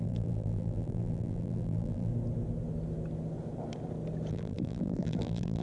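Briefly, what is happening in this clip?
A steady low motor hum with a constant pitch.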